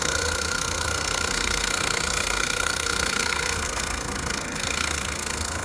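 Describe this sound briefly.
Printer running through a print job: its motors run steadily with a held whine that shifts in pitch and texture several times as the paper is fed through.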